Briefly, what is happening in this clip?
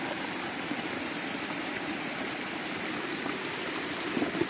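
Spring water gushing strongly out of a rocky bank and cascading over stones in a steady rush. The spring is new and swollen by the recent rains.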